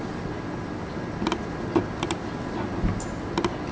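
A few sharp computer mouse clicks, several coming in quick pairs, over faint room noise as files are selected and a right-click menu is opened.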